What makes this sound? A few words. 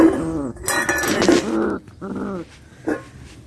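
puppy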